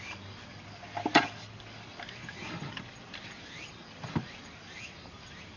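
Small songbird bathing in a shallow rock pool, with a sharp splash about one and a half seconds in and a softer knock near the end. Behind it a short, high, rising chirp repeats about every half second.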